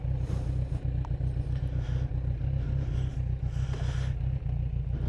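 Fuel-injected, liquid-cooled 1,043 cc motorcycle engine with an Akrapovič aftermarket exhaust, running at low revs with a steady deep rumble as the bike pulls away slowly.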